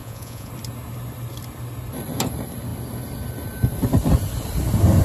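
Gas heating section of a rooftop HVAC unit starting up: a steady low hum, a sharp click a little over two seconds in, then a rumbling rush that builds from about four seconds in.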